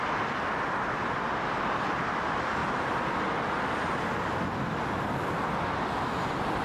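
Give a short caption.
Steady, even rushing noise of passing traffic and a Korail electric commuter train running by, with no distinct wheel clicks standing out.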